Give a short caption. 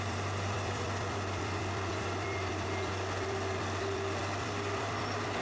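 Heavy earthmoving machine's diesel engine running under load.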